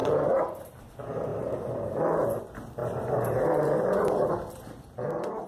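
A young German Shepherd growling as it bites and tugs on a bite pillow, in four long growls, the last one short, near the end.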